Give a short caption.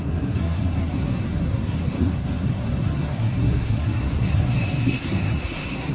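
Freight train autorack cars rolling past, their wheels on the rails making a steady low rumble.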